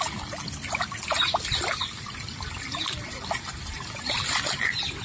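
Shallow water trickling faintly in a flooded rice paddy, with scattered small splashes and ticks.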